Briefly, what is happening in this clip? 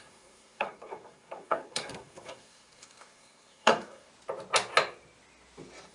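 Hand-handling of wooden and metal parts while a handle is fitted to a drill press's rise-and-fall mechanism.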